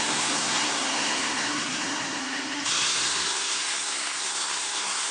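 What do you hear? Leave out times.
Electric pressure washer running: a steady motor whine over the hiss of the spray.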